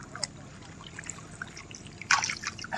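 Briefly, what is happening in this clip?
Hands splashing in shallow muddy water while groping along the base of a fish-trap net.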